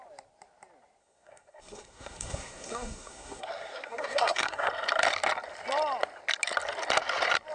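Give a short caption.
Airsoft gunfire.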